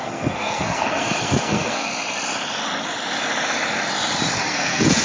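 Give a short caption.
Engine and propeller of a radio-controlled Yak 54 aerobatic model plane.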